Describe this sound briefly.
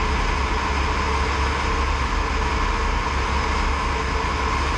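Eurocopter AS350 B3e helicopter in flight: its turbine and rotor run steadily with a heavy low rumble.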